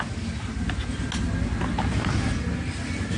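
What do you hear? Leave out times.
Plastic clicks and knocks as toy wheels are pressed onto the axles of a plastic toy JCB truck: several separate sharp clicks.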